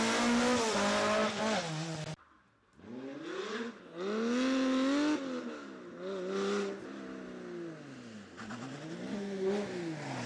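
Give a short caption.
Historic rally cars at full throttle through a stage, engines revving up and down in pitch through the gears as they pass.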